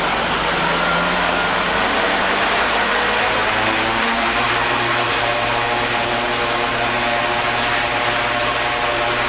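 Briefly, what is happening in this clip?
König SD 570 three-cylinder two-stroke radial engine of a Maya ultralight running with its propeller on a ground run-up after a period of storage.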